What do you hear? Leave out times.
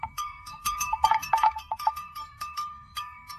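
Livestock bells clanking irregularly, several at once, as a herd of water buffalo moves about grazing, with a few short pauses.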